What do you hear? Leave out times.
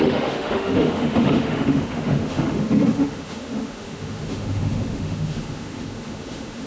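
A thunderclap.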